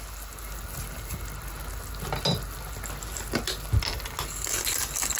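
Diced carrot, onion and bell pepper stewing in broth in a frying pan, with a faint steady sizzle. From about halfway, a scattering of light clicks and taps.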